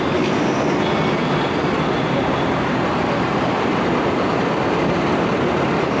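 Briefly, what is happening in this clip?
City buses running, their diesel engines a steady drone.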